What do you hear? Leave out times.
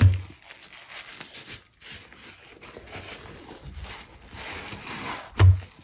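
Soapy sponge squeezed and worked in a sink of sudsy water: wet squelching and sloshing, broken by several dull thumps.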